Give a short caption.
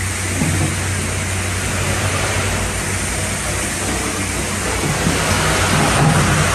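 Cap plug inserting and pressing machine for 5-gallon water barrel caps running, with a steady hiss of compressed air from its pneumatic cylinders.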